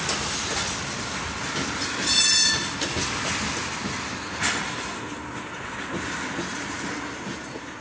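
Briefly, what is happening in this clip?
Freight train of tank cars rolling past, steel wheels clacking over the rail joints.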